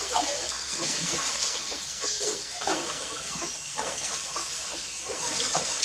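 Several puppies suckling at their mother's teats: a busy, irregular run of wet sucking and smacking noises.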